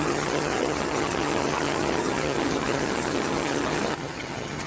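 Fast-flowing floodwater rushing steadily, slightly quieter from about four seconds in.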